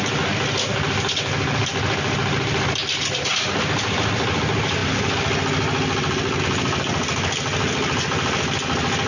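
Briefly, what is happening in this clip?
Small single-cylinder diesel engine running steadily under load, driving a waste-sorting machine's rotating drum, with clicks and rattles now and then as the waste is churned and sifted inside.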